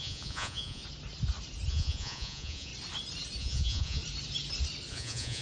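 Wild birds chirping in short, scattered high calls over a soft outdoor background, with two brief low rumbles about one and a half and three and a half seconds in.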